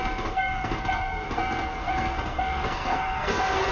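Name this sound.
train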